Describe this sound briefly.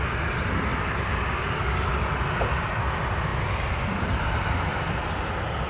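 The CFM56 jet engines of a Ryanair Boeing 737-800 on arrival, heard as a steady, even rumble with a broad hiss above it.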